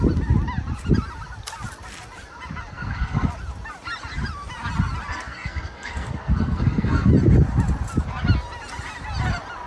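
A large flock of wild geese honking as it flies overhead, many calls overlapping, thinning out near the end. Gusts of wind buffet the microphone throughout with a low rumble, loudest a little past the middle.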